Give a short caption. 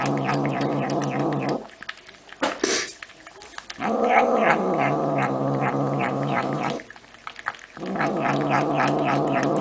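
Grey domestic cat making long, low, drawn-out vocal calls while lapping milk from a steel bowl.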